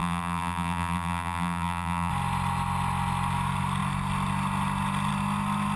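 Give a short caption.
Triumph Daytona 675's three-cylinder engine, with an Arrow exhaust, at high revs on track, heard from a camera mounted on the bike. Its pitch rises and falls.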